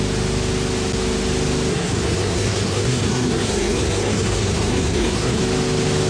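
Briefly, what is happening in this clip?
Steady hiss with a constant hum underneath: the background noise of an old film transfer.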